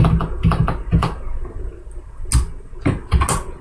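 Computer keyboard keystrokes: a quick run of key presses in the first second or so, a short pause, then a handful more strokes near the end, as the cursor is moved and a tag is typed into a text editor.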